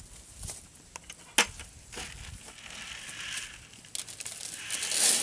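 Goat feed poured from a plastic bucket into a metal trough: a loud rushing rattle that starts about four seconds in and grows louder. Before it come a few scattered knocks, one sharp knock about one and a half seconds in.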